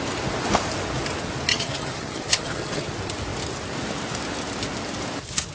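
Barbecue sizzling: a steady hiss with a few sharp pops and crackles.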